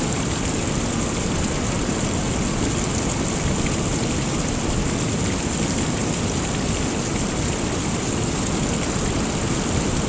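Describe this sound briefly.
Rainwater running down a rock cliff face in thin falls after heavy rain, a steady hiss of water, with a rough sea low in the background.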